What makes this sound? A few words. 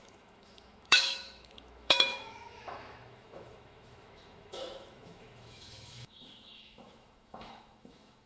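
wok stir-frying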